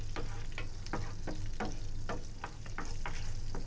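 Minced garlic sautéing in hot butter and oil in a non-stick frying pan, stirred with a wooden spoon: a steady sizzle broken by frequent sharp crackles.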